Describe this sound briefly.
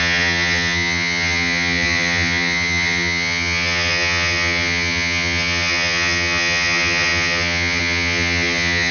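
Small electric RC helicopter's motor and rotor, heard loud and close through its own onboard camera's microphone: a steady high whine that wavers slightly up and down in pitch, over a rushing hiss.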